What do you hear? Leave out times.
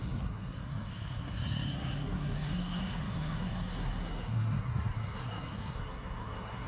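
A road vehicle's engine passing nearby.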